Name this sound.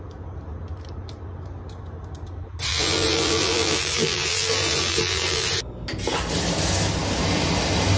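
faucet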